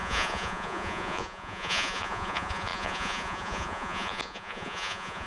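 Spalling tool striking the edge of a hand-held stone to knock off flakes and freshen sharp edges for striking sparks: several sharp clicks. The loudest comes about a second in, and a close pair follows about three and a half seconds in.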